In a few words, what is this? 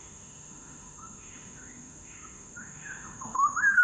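bulbul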